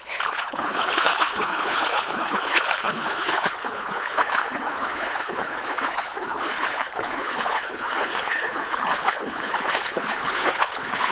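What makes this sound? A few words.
water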